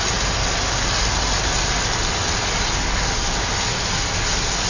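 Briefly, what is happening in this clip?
Corned beef sizzling steadily as it fries in a nonstick pan, stirred with a plastic spoon. It still has some liquid in it and is being fried down until crisp.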